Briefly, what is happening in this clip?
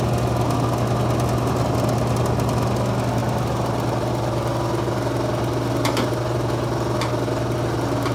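Hydrovac analyzer brake-booster test machine running steadily with a low motor hum while it holds a brake booster under vacuum and hydraulic pressure.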